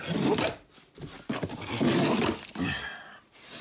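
Large cardboard guitar shipping box being shifted and handled, with rustling and scraping and a couple of sharp knocks, the loudest about two and a half seconds in.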